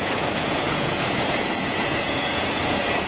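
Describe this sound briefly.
Freight train of auto rack cars rolling past at close range: a steady rumble of steel wheels on the rails with clickety-clack.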